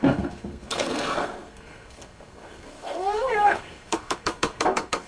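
A sharp knock near the start, then a single meow-like call that rises and falls in pitch about two and a half seconds in, followed by a quick run of sharp clicks.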